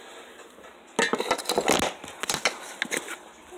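Rustling and crackling close to the phone's microphone, a dense burst of clicks and scrapes starting about half a second in and lasting about two seconds: handling noise as the phone is moved about and covered.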